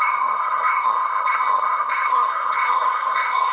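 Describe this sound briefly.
Sound-equipped Atlas GP38-2 model locomotive playing a diesel engine running sound through its small speaker, with no bass.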